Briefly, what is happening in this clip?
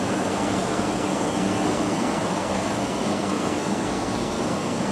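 Hong Kong MTR Metro-Cammell M-Train electric multiple unit pulling out of the station and running off into the tunnel, heard through the platform screen doors. Its steady rumble eases off slightly as it goes.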